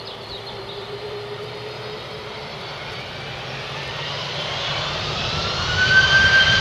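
Jet airliner engines spooling up: a whine rising in pitch for about three seconds and then holding steady, with a low rumble that grows louder.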